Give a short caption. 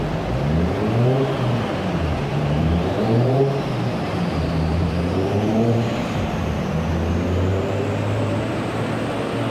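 Nissan Skyline R34 GTT's turbocharged RB25DET straight-six, fitted with a screamer pipe, revving on a chassis dyno.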